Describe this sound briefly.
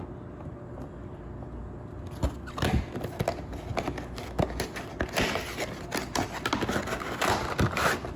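Handling diecast model packaging.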